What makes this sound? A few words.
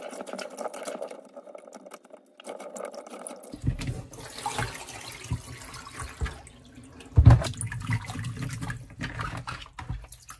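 sink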